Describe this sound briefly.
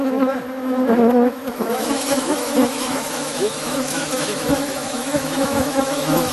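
Bees buzzing, a steady wavering hum.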